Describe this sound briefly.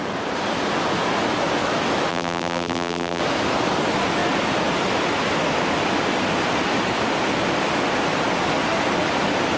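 Steady, loud roar of a whitewater rapid pouring over and around boulders.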